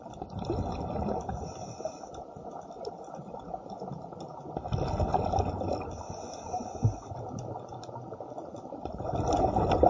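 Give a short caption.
A scuba diver breathing through a regulator, heard underwater.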